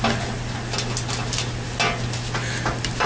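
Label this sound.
saw set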